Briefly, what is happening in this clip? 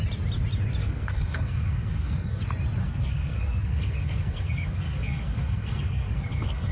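Outdoor park ambience: a steady low rumble with many small bird chirps scattered throughout.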